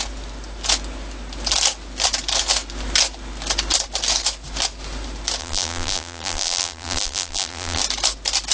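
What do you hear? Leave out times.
A plastic MoYu WeiLong 3x3 speedcube being turned by hand in quick bursts of clacking layer turns, with short pauses between bursts, as it is scrambled for the next timed solve.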